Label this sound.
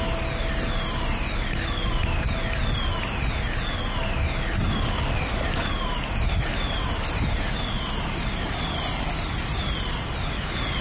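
fire alarm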